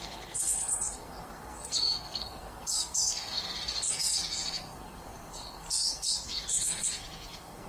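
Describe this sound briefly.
Small songbirds calling and singing.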